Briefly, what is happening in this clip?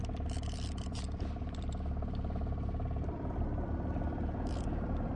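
Okuma Magda Pro line-counter trolling reel being cranked, its gears and clicker ratcheting rapidly. Under it the boat's outboard motor drones steadily.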